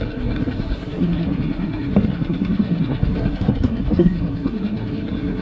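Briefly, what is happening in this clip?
Wind buffeting the microphone: a loud, steady low rumble that rises and falls irregularly.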